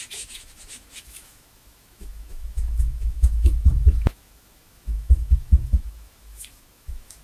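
Wire potato masher pressed through kinetic sand. A faint grainy crackle of crumbling sand comes first, then two bursts of dull low thumps as the masher is pushed down, about two and five seconds in.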